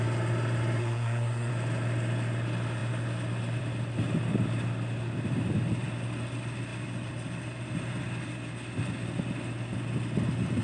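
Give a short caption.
New Holland 8070 combine harvester running steadily under load as it cuts and threshes rice.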